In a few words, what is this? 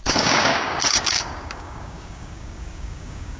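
shotgun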